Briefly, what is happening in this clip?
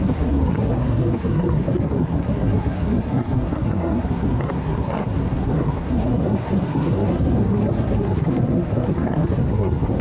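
Motorcycle engine running at steady road speed under strong wind rush on the mounted camera's microphone.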